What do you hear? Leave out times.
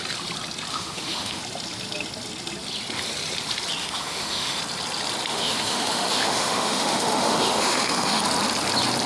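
Water trickling and splashing through a DIY PVC Herbie-style aquarium overflow, pouring from its outlet pipe onto pavement.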